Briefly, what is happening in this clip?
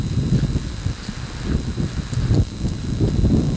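Wind buffeting a camcorder microphone, a low rumble that swells and drops in gusts throughout.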